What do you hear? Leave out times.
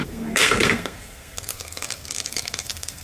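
Stainless steel cooking pot and lid clinking and clattering in a series of sharp knocks, with crinkling of candy wrappers.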